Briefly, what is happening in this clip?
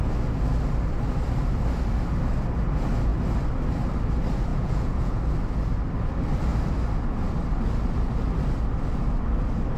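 Steady low rumble of road and engine noise inside a car's cabin at highway speed.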